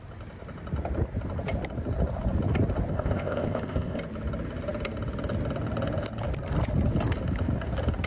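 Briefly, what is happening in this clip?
A bicycle rolling over brick paving.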